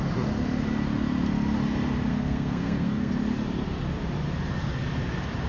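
Street traffic: car and motorbike engines running close by, with a low engine hum that fades out after about three and a half seconds.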